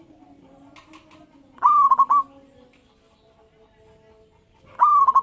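Local zebra dove (perkutut) singing its call twice, each a short clear note that breaks into a quick stutter of notes, about three seconds apart.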